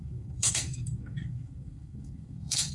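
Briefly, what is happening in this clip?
Small clippers snipping the support structures off a cured resin 3D-printed part: a string of sharp snaps at irregular intervals, about twenty in all.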